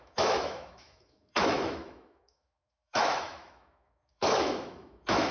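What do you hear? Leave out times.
Subcompact semi-automatic pistol fired shot after shot at an indoor range.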